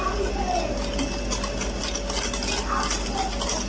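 Wire whisk beating a thin egg, sugar, oil and milk cake batter by hand in a cut-glass bowl, its wires clicking irregularly against the glass several times a second, over a faint steady hum.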